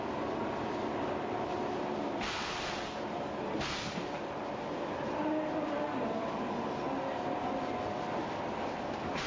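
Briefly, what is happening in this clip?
VC999 85.47i hot-water shrink tank running.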